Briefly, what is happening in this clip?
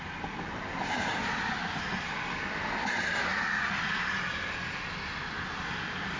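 Road traffic.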